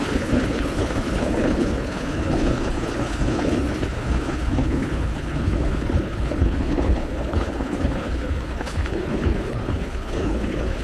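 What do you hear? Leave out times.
Busy city street in light rain: steady traffic noise and tyres on a wet road with a low rumble.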